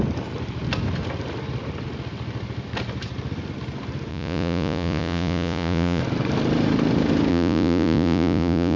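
Small motorcycle engine running under way. It gets louder and pulls harder from about halfway through, rising a little in pitch near the end as it accelerates past a car.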